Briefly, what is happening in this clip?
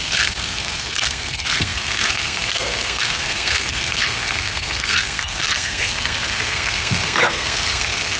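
Thin-sliced potatoes sizzling steadily on a hot Blackstone flat-top griddle.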